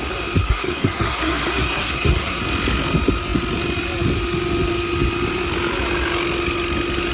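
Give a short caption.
Electric 800-size RC helicopter, a SAB Goblin Maverick–Kraken hybrid, flying: a steady whine from its motor and rotors, with irregular low thumps of wind on the microphone.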